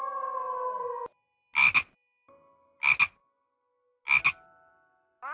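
A wolf howl, several held notes sounding together and sliding slightly down, cuts off about half a second in. Then come three short, loud double calls about 1.3 seconds apart, and just before the end a quick wavering call.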